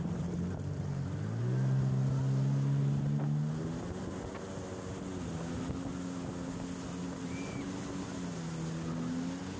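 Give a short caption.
Motorboat engine towing at speed.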